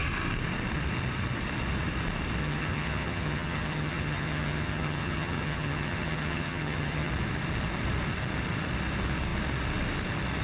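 Blue Origin BE-4 rocket engine, burning oxygen and natural gas, test-firing on a horizontal stand: a loud, steady rushing noise of the exhaust at full burn.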